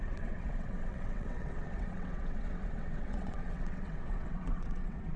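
Small boat's outboard motor idling steadily, with a few light knocks near the end.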